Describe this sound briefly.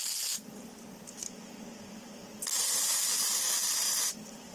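Electric arc welding on steel scroll pieces.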